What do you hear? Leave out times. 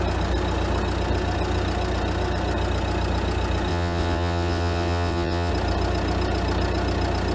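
Renault Kangoo's 1.5 dCi diesel engine idling steadily with a replacement alternator fitted. The alternator's bearing noise is gone.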